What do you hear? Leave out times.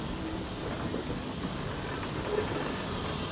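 Small steam-hauled train passing: a green saddle-tank steam locomotive, a wagon and a wooden coach rolling by on the rails, with steam hiss.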